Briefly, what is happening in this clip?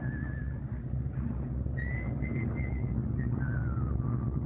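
A person whistling a tune, held notes stepping up and down in pitch, over a steady low rumble.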